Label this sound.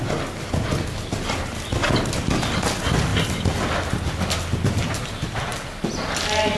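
horse hoofbeats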